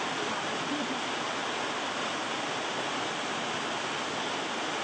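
Rain falling steadily, an even hiss with no distinct drops or breaks.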